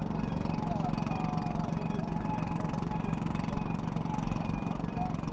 Porto, Passeio Allegre - fishermen at work
seaside, fishermen at work
Portugal, 16 October 2010